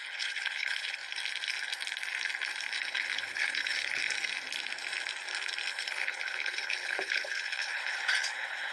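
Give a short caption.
Liquid poured in a thin stream from a clay jug into a glass jar packed with vegetables and eggs.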